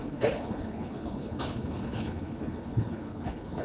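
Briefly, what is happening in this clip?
Sharp plastic clicks and light knocks as hands handle the edge of an opened LED TV's LCD panel and its frame.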